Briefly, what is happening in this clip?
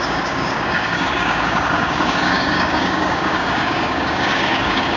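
Diesel freight locomotives running steadily as a long freight train moves slowly along the track.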